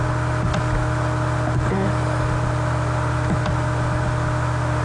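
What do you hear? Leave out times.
Steady low electrical hum with a few light computer mouse and keyboard clicks.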